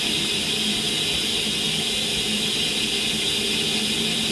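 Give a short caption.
Steady hiss over a low hum from a railway locomotive, level and unchanging.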